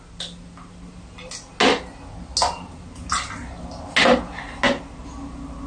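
About five short, soft clicks and taps over near silence: a metal spoon knocking and scraping against a plastic bowl as oil is spooned out. The loudest tap comes about one and a half seconds in.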